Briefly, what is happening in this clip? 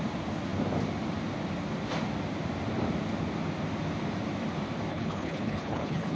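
Autobase automatic car wash machine running, its brushes spinning against a car amid water spray, making a steady, heavy rumble.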